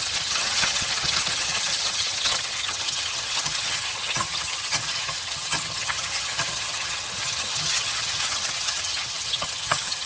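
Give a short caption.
Potato slices sizzling in oil in a nonstick frying pan while a wooden spatula stirs them, with scattered scrapes and knocks.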